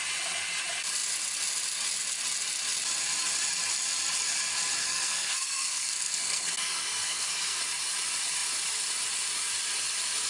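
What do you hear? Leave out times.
Band saw cutting through a thick block of wood: a steady, loud rasping hiss of the blade in the cut, shifting in tone a few times as the block is fed and turned.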